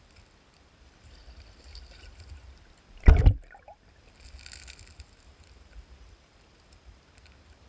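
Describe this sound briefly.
Underwater stream noise from a sockeye salmon spawning bed: a low, steady rushing broken by a few loud thumps and knocks.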